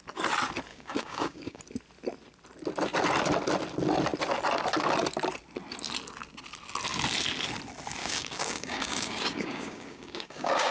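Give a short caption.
Close-up mouth sounds of a person eating McDonald's burgers: soft chewing and wet clicks.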